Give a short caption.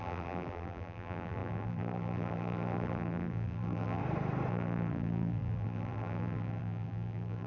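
Boat engine running steadily with a low hum, over the rush of water past the hull.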